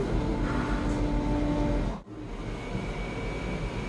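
Steady mechanical rushing noise of a running liquid-nitrogen cryotherapy chamber (cryosauna), with a held low tone over it for the first two seconds. It cuts out abruptly about two seconds in, and a steady, slightly quieter hum resumes.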